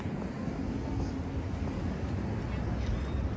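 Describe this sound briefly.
Steady city street noise: traffic rumble with voices of passing pedestrians.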